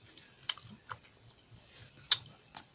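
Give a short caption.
Close-up chewing of a mouthful of rice and pineapple: scattered wet mouth clicks and smacks at an irregular pace.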